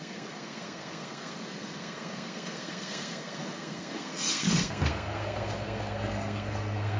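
Sliding glass door rolling along its track with a soft, building hiss, then a sharp knock about four and a half seconds in as it stops against the frame. A steady low hum follows.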